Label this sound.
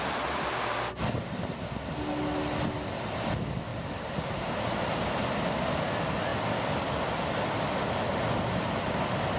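rushing noise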